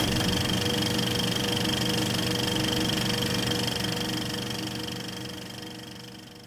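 Film projector running: a steady mechanical whir with a rapid fine clatter, fading out over the last few seconds.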